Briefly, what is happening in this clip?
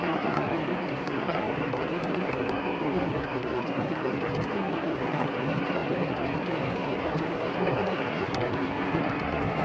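Floodwater rushing and churning along a flooded street, a steady noise with no letup.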